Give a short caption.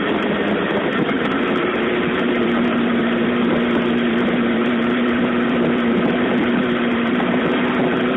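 Suzuki GSX-R SRAD motorcycle's inline-four engine running steadily on the move, its pitch dipping and rising a little as the speed changes, under a loud, steady rushing noise.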